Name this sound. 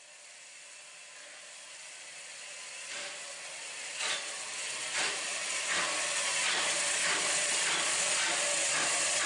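steam locomotive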